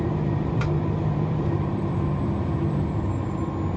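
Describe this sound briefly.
KiHa 283 series diesel express train running at speed: a steady drone of engine and wheels on rail.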